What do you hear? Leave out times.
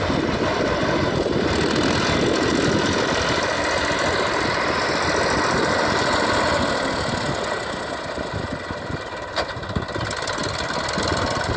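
Massey Ferguson 7250 DI tractor's three-cylinder diesel engine running steadily under load while working a gyrovator through wet paddy mud.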